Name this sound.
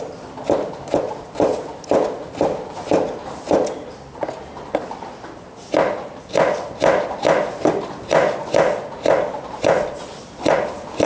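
knife chopping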